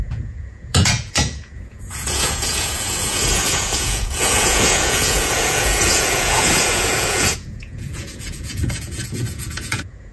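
Two sharp clicks, then an aerosol degreaser spraying in a long hiss of about five seconds, briefly broken about halfway. A toothbrush then scrubs the degreased metal part in quick, rhythmic strokes.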